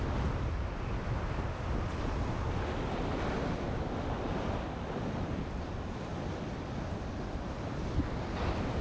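Ocean surf washing onto the shore, with wind buffeting the microphone as a steady low rumble.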